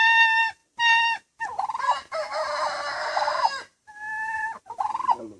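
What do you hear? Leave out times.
Domestic turkey hens squabbling and calling.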